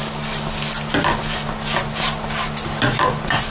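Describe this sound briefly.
A cooking spoon knocking and scraping against a pan as roasted semolina is stirred in ghee.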